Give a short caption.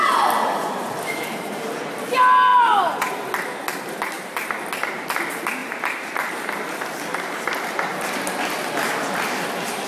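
Table tennis balls clicking off bats and tables in rallies, a steady patter of sharp ticks from the nearby table and others around the hall.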